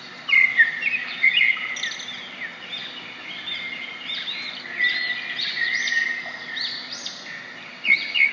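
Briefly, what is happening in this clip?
Birds chirping: many short, high chirps, each dropping in pitch, in busy spells with brief lulls between.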